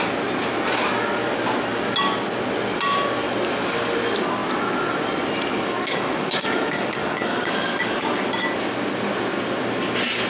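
Metal kitchen utensils clinking against ceramic noodle bowls: a few sharp ringing clinks, then a quick run of clinks in the second half, over steady background noise.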